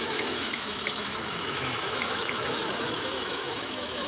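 Engine running sound from a 1:14.5 RC Mercedes-Benz Actros 4x4 tipper truck as it drives off, a steady low truck-engine drone with a few faint small clicks.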